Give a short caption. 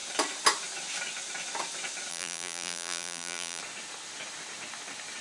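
Chicken frying in a large pot with a steady sizzle and stirring.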